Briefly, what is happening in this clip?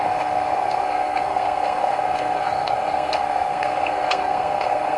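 Fried chicken being torn apart by hand and chewed: faint tearing and mouth sounds with a few sharp clicks, over a steady hum.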